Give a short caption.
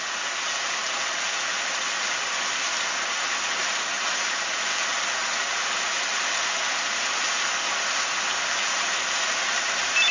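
Steady rushing of water from fountains.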